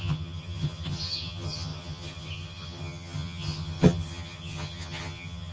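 Hands pressing and rustling soft stuffing into a cardboard box, with one sharp knock against the box about three and a half seconds in. Birds chirp faintly in the background, over a thin steady high tone.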